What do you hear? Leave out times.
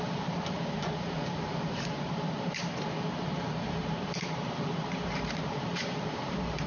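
Continuous induction aluminium-foil cap sealing machine running with its conveyor on: a steady whirr and hum from its cooling fan and conveyor drive.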